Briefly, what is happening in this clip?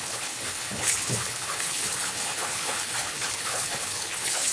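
Sauce simmering in a frying pan around battered vegetables: a steady sizzling hiss with fine crackling.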